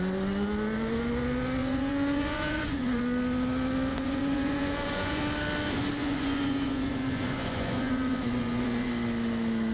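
Yamaha XJ6's 600 cc inline-four engine accelerating, rising in pitch. A quick upshift about two and a half seconds in drops the note, after which it holds a steady high note that eases slowly down near the end. Wind rush runs underneath.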